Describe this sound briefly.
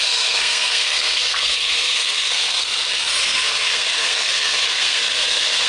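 Marinated chicken pieces sizzling loudly as they are dropped into hot coconut oil in a wide aluminium pan.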